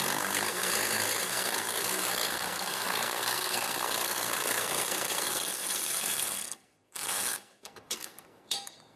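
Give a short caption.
Hand ratchet clicking in short, irregular strokes on a caliper bracket bolt.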